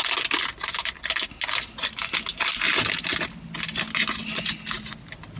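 A Pokémon trading-card pack's wrapper being crinkled and torn open by hand, a stubborn pack that is hard to open. It makes a run of irregular crackling rustles, loudest just after the start.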